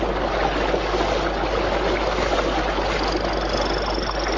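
Steady rush of a fast-flowing forest stream. About three seconds in, a male Brazilian torrent frog (Hylodes asper) gives a high-pitched trilled advertisement call, rising slightly in pitch and lasting under two seconds; it barely stands out above the water noise.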